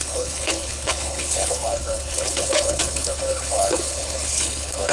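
Chicken of the woods mushrooms, wild garlic and chipotle peppers sizzling in oil in a skillet while being stirred, with several sharp clicks and scrapes of the utensil against the pan.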